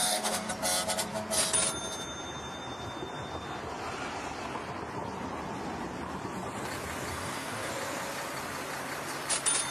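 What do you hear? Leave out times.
Busy city street traffic: a steady rumble and hiss of passing vehicles.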